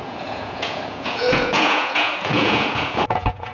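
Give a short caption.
Plastic food storage pail being opened and the sealed plastic bag inside handled.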